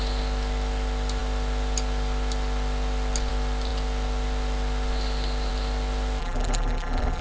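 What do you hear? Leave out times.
A few faint, scattered clicks from a computer mouse and keyboard over a steady electrical hum.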